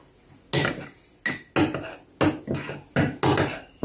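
A spoon clinking against a small ceramic bowl while stirring thick tomato paste: a string of about eight sharp, irregular clinks that starts well under a second in.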